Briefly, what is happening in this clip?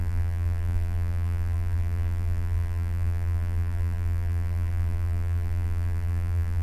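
Steady low hum, loud and unchanging, with a slight rapid pulsing in its lower tones.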